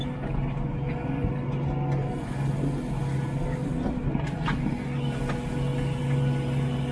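New Holland T7 tractor's diesel engine running steadily while pulling a five-furrow plough, heard from inside the cab, with a couple of brief clicks.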